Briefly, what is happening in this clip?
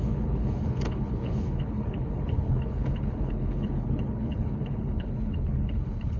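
Car driving, heard from inside the cabin: a steady low rumble of engine and tyre noise.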